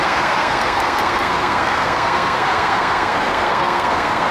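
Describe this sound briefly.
Steady, even roar of distant city traffic.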